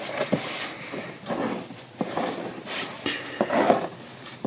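Pen scratching across a sheet of paper in short, irregular drawing strokes, with a few light ticks.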